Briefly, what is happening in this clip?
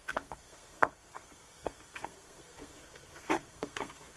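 Silicone pop-it fidget toy bubbles being pressed in one at a time by a finger, each giving a short pop.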